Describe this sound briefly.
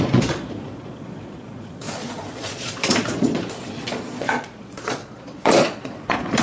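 Hands sorting small items on a desk and in a desk drawer: rustling, light rattles and sharp clicks as things are picked up and set down.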